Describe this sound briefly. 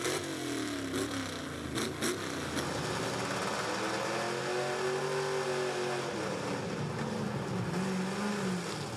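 Pulling truck's engine held at high revs under full throttle, its note wavering slightly.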